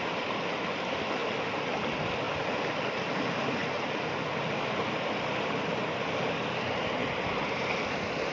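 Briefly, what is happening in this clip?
River rapids rushing and churning over boulders: a steady, unbroken roar of whitewater.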